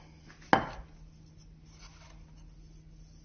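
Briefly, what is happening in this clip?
A steel bench chisel set down on a wooden workbench.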